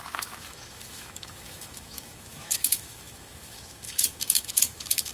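A ratchet strap's ratchet buckle being worked to tension the strap: a couple of sharp metallic clicks about two and a half seconds in, then a quick, uneven run of clicks through the last second and a half.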